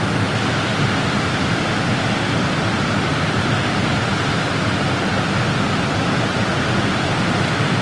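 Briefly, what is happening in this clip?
Steady rush of water pouring through a dam's open spillway gates and churning in the turbulent outflow below.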